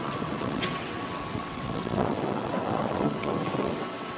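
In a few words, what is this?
wind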